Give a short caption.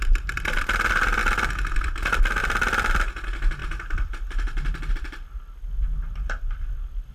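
Paintball marker fire.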